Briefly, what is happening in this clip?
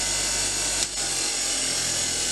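Bench grinder running with a 150 mm wire wheel fitted: a steady motor whir with a strong hiss.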